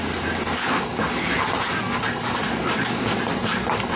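Felt-tip marker drawing on paper, a run of short, faint, irregular strokes as an arrow is drawn and letters are written.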